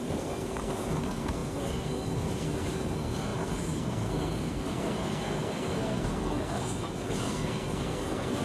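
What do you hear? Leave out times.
Inside a 1985 R62A subway car pulling out of a station: a steady hum over rail running noise and wheel clatter.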